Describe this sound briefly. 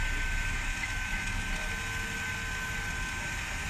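Small electric motors of a 1/10-scale RC forklift whining as it drives slowly.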